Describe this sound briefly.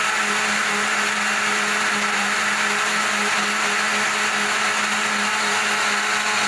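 Cadence Robust 1000-watt blender running steadily at speed, blending chunks of fruit with milk into a smoothie.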